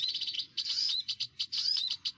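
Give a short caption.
Olive-backed sunbird lure call played through a loudspeaker: rapid, high chirping that repeats without a break.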